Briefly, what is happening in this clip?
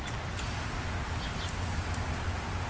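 Outdoor ambience.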